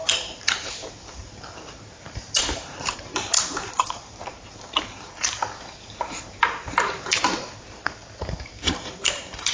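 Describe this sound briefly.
Close-miked eating sounds: irregular wet mouth clicks, lip smacks and chewing as boiled pork, rice and cucumber are eaten by hand, with occasional light knocks on plastic plates and the serving dish.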